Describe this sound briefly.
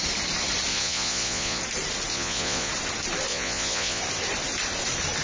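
Heavy rain pouring onto wet paving slabs: a steady hiss of rainfall with many close, sharp drop splashes.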